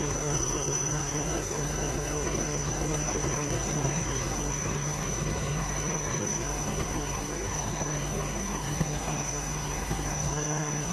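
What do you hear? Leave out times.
Steady electrical hum and hiss from the chamber's open microphone and broadcast feed: a low hum with a thin high tone above it, unchanging throughout.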